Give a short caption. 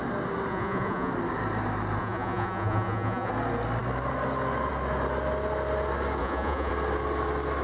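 Telehandler's diesel engine running under load as it works, its engine note shifting up and down in steps as the revs change.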